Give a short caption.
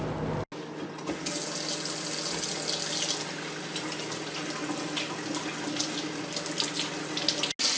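Kitchen tap running in a steady stream into a stainless steel bowl of squirrel meat in the sink as the meat is rinsed.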